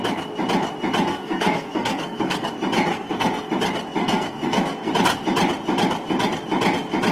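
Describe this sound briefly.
Class 20 diesel locomotive's English Electric 8SVT V8 engine idling just after a cold start, its exhaust heavy with smoke.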